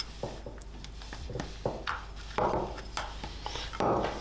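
Irregular clicks, light knocks and rubbing as a plastic motorcycle indicator, its keeper plate and wiring are handled against a black tail tidy bracket on a wooden workbench.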